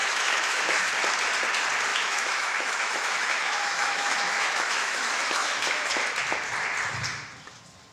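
Audience clapping and applauding, dying away about six and a half seconds in.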